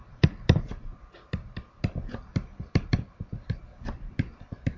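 Stylus tapping and scratching on a tablet as words are handwritten: an irregular run of sharp clicks, several a second.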